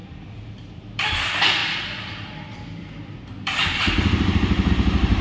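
Jawa 42 Bobber motorcycle being started: the starter cranks for about two seconds, then the single-cylinder engine catches about three and a half seconds in and runs loud, with a fast, even exhaust beat.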